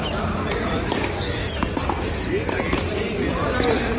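Tennis ball knocks: a few sharp hits of the ball on strings and on the hard court, spread through the seconds, with people's voices in the background.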